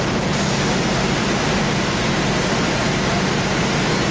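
Steady, loud fireground noise at a burning titanium scrap warehouse: a low rumble with a rushing hiss over it, from the burning wreckage and running fire-engine pumps, with no distinct pops or bangs.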